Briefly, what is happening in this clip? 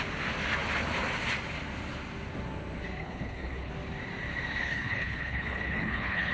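Boeing 737-800 jet airliner landing, its CFM56 engines passing close.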